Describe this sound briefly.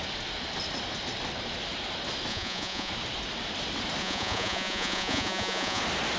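CC201 diesel-electric locomotive and its long rake of passenger coaches passing close at speed.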